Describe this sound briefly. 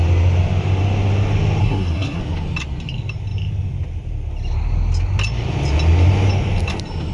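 Renault Kerax truck's diesel engine heard from inside the cab, idling low and steady.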